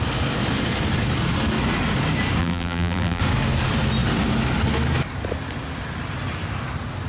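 Street traffic noise: a steady rumble of passing motor vehicles. About five seconds in it cuts off abruptly to a quieter, duller background hum.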